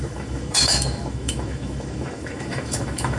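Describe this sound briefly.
Metal pan lid being lifted off a cooking pan.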